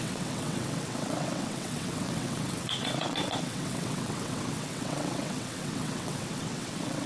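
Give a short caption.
Domestic tabby cat purring faintly and steadily while kneading a plush toy.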